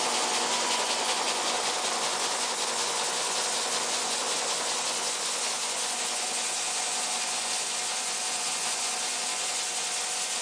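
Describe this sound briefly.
5XZ-5A grain gravity separator running: a steady rushing hiss of grain sliding across the vibrating deck and pouring off into the outlets, over a steady machine hum.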